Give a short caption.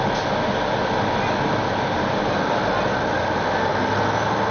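A 2002 Neoplan AN-460 articulated bus running on its Detroit Diesel Series 60 engine and Allison B500R automatic transmission. The engine drone is steady, with a steady whine and a high whine that rises and falls in pitch.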